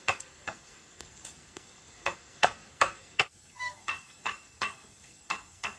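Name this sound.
rooster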